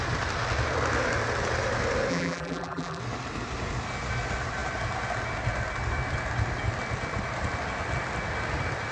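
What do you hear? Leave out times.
O gauge model trains running past on three-rail track: a steady rumble and rattle of wheels and motors.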